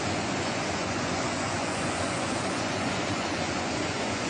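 Fast mountain river rushing over boulders: a steady, even rush of water with no break.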